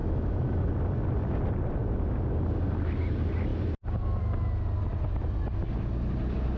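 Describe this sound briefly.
CFMoto side-by-side buggy driving, its engine running steadily, with wind buffeting the microphone.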